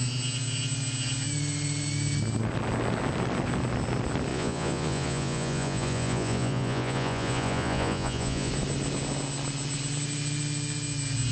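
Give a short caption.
Quadcopter's electric motors and propellers buzzing steadily, heard close through the onboard camera, their pitch stepping up and down as the throttle changes.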